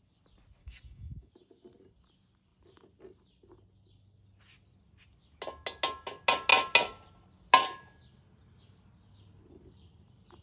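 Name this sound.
furnace burner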